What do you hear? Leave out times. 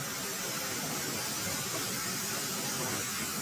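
Metal lathe running while its carbide cutting tool faces a spinning metal disc: a steady machining hiss over the machine's running noise.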